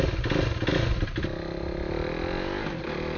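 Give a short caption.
KTM 390 Duke's single-cylinder engine idling steadily, with a couple of light clicks.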